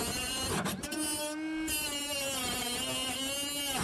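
Cordless compact cut-off tool with a small abrasive wheel cutting through a rusted steel fender bolt: a steady high whine with a grinding hiss, its pitch wavering slightly. It cuts off just before the end.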